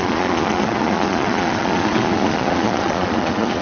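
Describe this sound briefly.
Kawasaki Mule 3010's three-cylinder diesel engine idling steadily.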